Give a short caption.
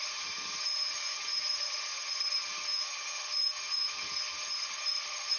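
Belt grinder running at speed with a steady whine, grinding the steel of a double-bit axe head against the abrasive belt.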